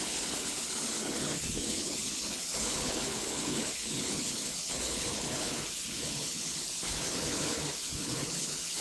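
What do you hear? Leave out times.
Carpet-cleaning extraction wand worked back and forth across carpet under the extractor's vacuum.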